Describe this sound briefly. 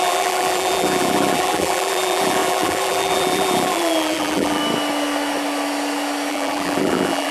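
Handheld electric mixer whirring as its beaters whip egg whites into meringue, with the beaters knocking against the bowl now and then.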